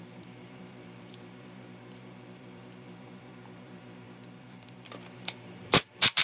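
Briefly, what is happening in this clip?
Clicks and knocks of a Makita M693D 12V impact driver's plastic housing and metal hammer case being handled and fitted together during reassembly.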